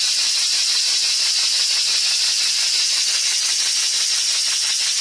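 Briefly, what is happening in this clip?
Small brass single-cylinder model mill engine running fast on compressed air: its exhaust gives a steady high hiss of rapid puffs.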